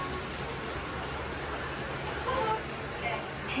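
Zurich airport Skymetro shuttle train running, heard from inside the car: a steady rumble with a low hum. Faint voices come in near the end.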